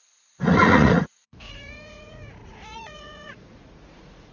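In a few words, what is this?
animals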